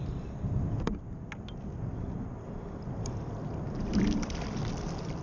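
Wire crab pot being hauled up out of the water beside a kayak: water splashing and gurgling, with a few sharp knocks and a cluster of clattering about two-thirds of the way through, over a steady low rumble.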